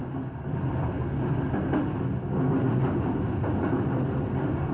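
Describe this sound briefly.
Passenger train running along the track, its wheels clacking over rail joints.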